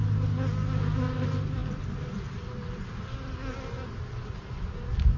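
Honeybees buzzing in flight around an open hive, a steady wavering hum from many bees. A few low thumps and a click come near the end.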